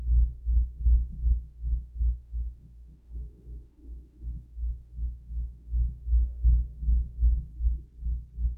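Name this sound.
thumping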